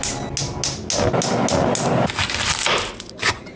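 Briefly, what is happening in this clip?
Kitchen knife chopping a bell pepper on a bamboo cutting board.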